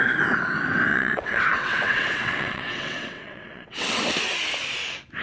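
A man breathing audibly through the nose under effort as he presses up into a wheel-pose backbend: one long breath, then a shorter one about three and a half seconds in, and another starting near the end.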